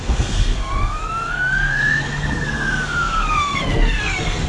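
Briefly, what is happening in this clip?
Emergency vehicle siren wailing.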